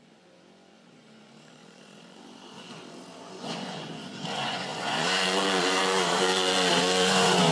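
Dirt bike engine approaching, faint at first and growing loud, its revs rising and falling with the throttle. In the last few seconds, snow thrown by the rear tyre adds a hiss.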